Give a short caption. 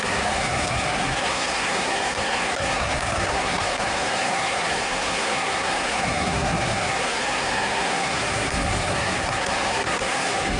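Shrimp frying in a pan on a gas stove, with a steady sizzle and a spatula clicking and scraping against the pan now and then, over the steady hum of a kitchen range hood fan.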